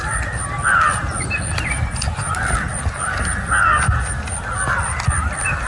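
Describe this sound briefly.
Birds calling over and over in the background, with a few sharp plastic clicks from fingers prying at the back cover of a cheap smartwatch.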